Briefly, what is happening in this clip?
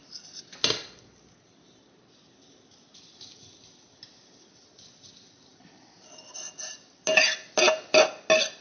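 Kitchen utensils clinking, tapping and scraping against a nonstick skillet as a raw salmon patty is laid in to fry.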